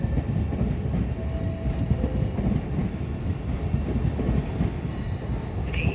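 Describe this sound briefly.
Trenitalia Jazz electric regional train running past close by.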